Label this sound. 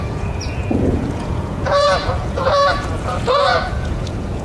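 goose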